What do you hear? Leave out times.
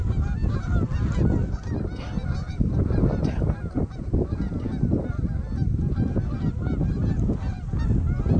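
A large flock of Canada geese honking, many overlapping calls at once without a break.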